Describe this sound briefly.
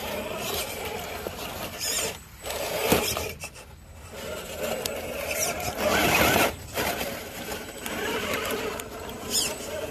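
Radio-controlled scale crawler truck climbing over rocks: its electric motor and drivetrain whine steadily, rising and falling with the throttle.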